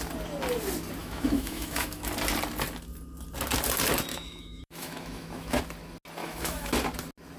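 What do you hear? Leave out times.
Cardboard snack boxes and packaging being handled and set down in a woven seagrass basket: a string of sharp knocks, taps and rustles, broken up by many sudden cuts.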